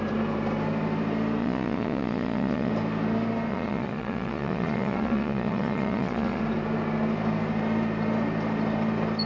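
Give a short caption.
Tractor engine running steadily under load while driving a Kuhn GA 13131 four-rotor hay rake.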